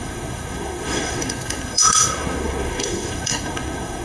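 A paintbrush clinks twice in quick succession against a hard container, with a short ringing tone after the second clink. A lighter tick follows about a second and a half later.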